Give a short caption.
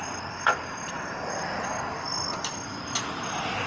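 Night insects, most likely crickets, chirping in a steady high-pitched pulsing chorus.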